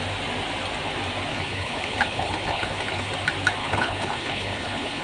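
Hot oil sizzling steadily in a pan around green chilies and freshly added spice powder, with a few sharp crackles between about one and a half and three and a half seconds in.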